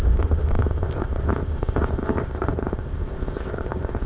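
A vehicle driving slowly along a sealed track, heard as a steady low rumble with scattered sharp clicks and knocks.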